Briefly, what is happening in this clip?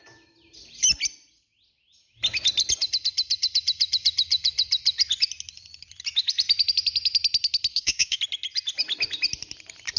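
Lovebird chattering in long runs of rapid, evenly repeated high notes, the fast chatter bird keepers call ngekek. The runs are broken by short pauses.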